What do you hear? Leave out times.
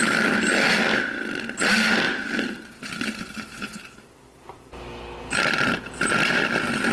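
Small RC-plane motor spinning a foam-board saw blade, with a whir and a steady high whine.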